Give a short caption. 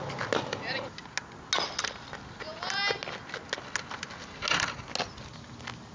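Softball infield practice: sharp knocks of softballs being hit and smacking into leather gloves, repeated at irregular intervals.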